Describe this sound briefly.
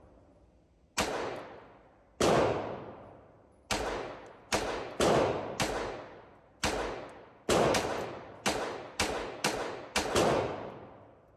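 Pistol fired about fifteen times at irregular intervals, single shots and quick pairs, each crack echoing off the walls of an indoor range.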